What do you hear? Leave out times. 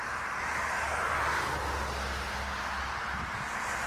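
Twin-engine jet airliner at takeoff thrust.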